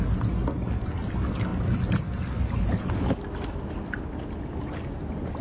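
Water sloshing in a shallow stream, with a heavy low rumble and scattered small splashes. The rumble drops off abruptly about three seconds in.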